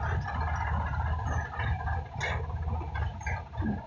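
Sonalika tractor's diesel engine running with a low, even throb as it pulls away after tipping a trailer load of soil. A sharp click sounds a little past halfway.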